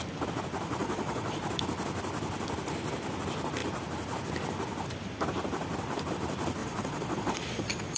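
Coloured pencil scratching faintly over paper as a swatch is shaded, with a brief pause about five seconds in. A single sharp click near the end.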